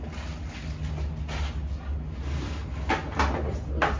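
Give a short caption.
Diaper packs and a cardboard box being handled in a closet: scattered rustles and light knocks over a steady low hum.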